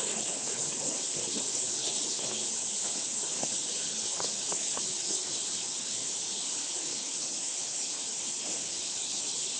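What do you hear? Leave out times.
Grohe Rainshower 27195000 overhead shower head running.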